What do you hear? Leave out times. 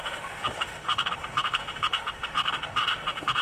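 Rice-field frog calling.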